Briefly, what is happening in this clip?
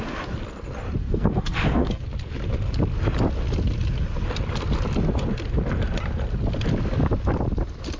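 Enduro motorcycle ridden over rough trail, heard from on board: engine and heavy wind noise on the microphone, with frequent knocks and rattles from the bumps.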